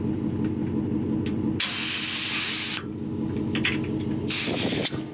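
Compressed air hissing out of the truck's onboard air system in two bursts, one of about a second and a shorter one near the end, over a steady motor hum that cuts off sharply right after the second burst.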